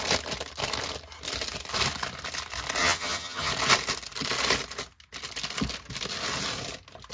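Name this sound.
plastic packaging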